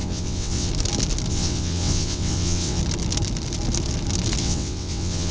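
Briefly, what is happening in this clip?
Rain pattering on a car's windshield over steady road and tyre noise, heard from inside the moving car in a thunderstorm.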